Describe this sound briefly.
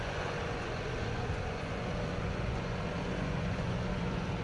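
John Deere 6215R tractor's 6.8-litre six-cylinder diesel engine running steadily.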